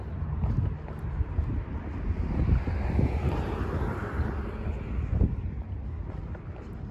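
Wind buffeting the microphone over road traffic noise, with a passing vehicle's hiss swelling and fading around the middle.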